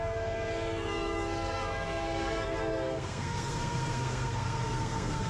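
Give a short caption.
Air horn of CSX freight train 518's lead diesel locomotive sounding for the Pryor Street grade crossing: a multi-note chord held in long blasts with brief breaks between them, growing louder as the train approaches.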